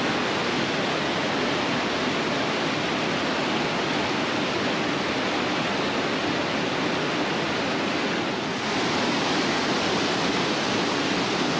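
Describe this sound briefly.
Mountain creek rushing through white-water rapids over boulders.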